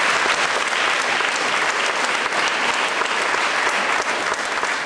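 Audience applauding steadily, a dense patter of many hands clapping, beginning to die away at the very end.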